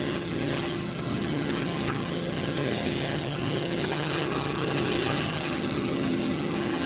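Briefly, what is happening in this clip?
Dirt bike engine revving up and down under throttle, its pitch rising and falling again and again, as the rear wheel spins on snow and ice climbing a slick hill.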